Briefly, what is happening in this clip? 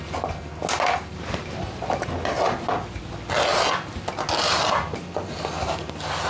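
Kitchen knife cutting peeled raw potatoes into cubes on a plastic cutting board: an irregular series of short knife strokes and taps on the board, a few of them louder.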